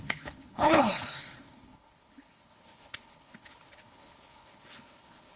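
A climber's loud grunt of effort about a second in, its pitch dropping sharply, preceded by a couple of sharp clicks. Faint scattered clicks follow.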